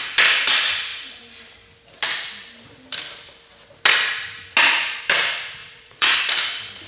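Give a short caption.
A long wooden staff and a sword clashing in a sparring exchange: about ten sharp clacks, singly and in quick pairs, each echoing as it fades.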